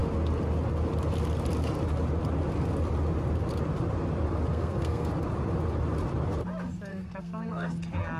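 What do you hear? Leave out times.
Jet airliner cabin noise.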